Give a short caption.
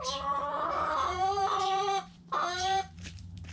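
Chicken calling.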